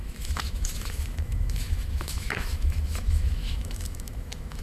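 Handling noise: a low rumble from a handheld camera being moved, with scattered soft rustles and clicks as fingers squeeze and turn a leather slide sandal.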